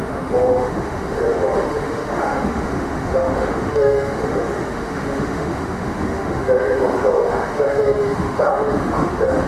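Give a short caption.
A Class 66 diesel freight train of coal hopper wagons rolling past at low speed over station pointwork, its wheels making a steady noise with no let-up.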